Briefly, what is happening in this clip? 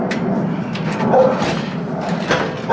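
A dog barking repeatedly, with a few sharp clicks in between.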